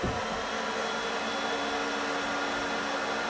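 Electric heat gun running steadily, blowing hot air into a wrapped exhaust header: a constant rush of air with a steady motor hum.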